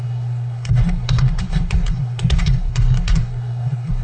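Typing on a computer keyboard: a quick run of about a dozen keystrokes starting about a second in.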